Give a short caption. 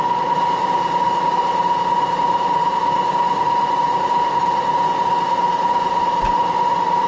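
Moore jig borer running with its spindle turning, machining an internal radius, with a steady high whine.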